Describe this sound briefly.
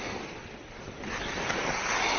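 Skis sliding and scraping over packed snow with air rushing over the microphone as the skier runs downhill.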